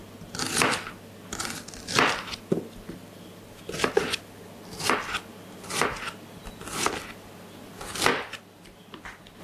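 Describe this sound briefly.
Kitchen knife chopping red onions on a plastic cutting board.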